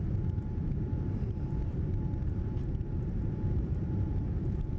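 Boeing 787-9 airliner heard from inside the economy cabin while rolling on the runway: a loud, steady low rumble of engines and airframe, with a faint steady whine above it.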